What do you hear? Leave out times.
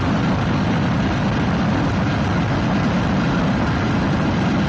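Cabin noise of a Boeing 787-8 slowing down on the runway after landing.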